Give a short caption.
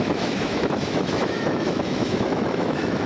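Passenger train running across a steel truss railway bridge: a steady, dense rumble of wheels on rail with a few faint clicks.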